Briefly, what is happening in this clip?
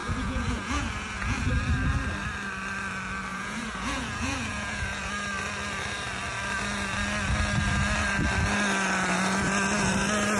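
Kyosho 1/10 on-road nitro RC car's glow engine running and revving up and down as the car drives.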